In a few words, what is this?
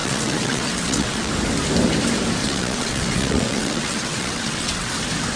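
thunderstorm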